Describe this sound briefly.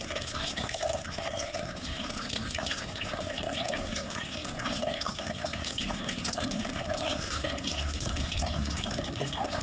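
Aquarium water bubbling and trickling steadily, a dense patter of small splashes.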